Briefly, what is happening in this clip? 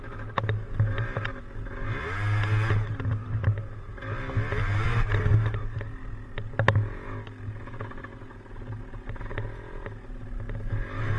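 Yamaha DT175 two-stroke single-cylinder engine being ridden.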